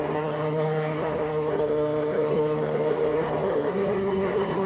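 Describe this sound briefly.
Small boat's outboard motor running under way, its pitch finishing a rise in the first moment as the throttle opens.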